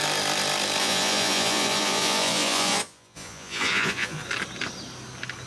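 Cordless drill running steadily as it drives a fastener through a metal bracket rail into a wall stud, stopping suddenly about two and a half seconds in. After it, a metal L bracket is fitted against the rail with a short clatter and a few light knocks and clicks.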